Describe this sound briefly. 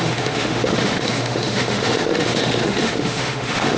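Liquid pouring and splashing amid a clatter of short clicks and knocks, typical of kitchen work.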